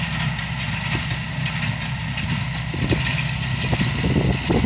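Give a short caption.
Marshall 702 tractor's diesel engine running steadily as it pulls a small square baler that is baling hay.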